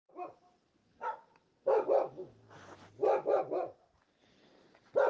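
A dog barking repeatedly, about nine short barks in quick runs of one to three.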